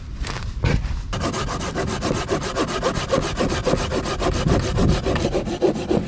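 Hand saw cutting through a log with quick, even back-and-forth strokes, starting just over a second in after a single knock.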